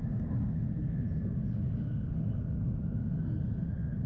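A steady, loud low rumble with an even hiss of noise over it, unchanging throughout.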